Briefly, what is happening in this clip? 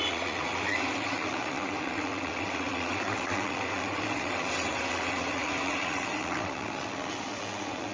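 SANY hydraulic excavator's diesel engine and hydraulics working under load, loud and close as heard from the cab, with a steady hum and hiss.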